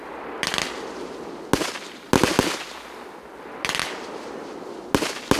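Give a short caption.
A 300-shot 1.2-inch firework battery firing.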